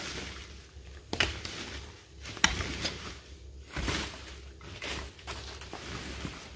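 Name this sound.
scraping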